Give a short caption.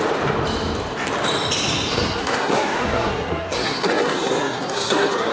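A squash ball being hit back and forth in a rally.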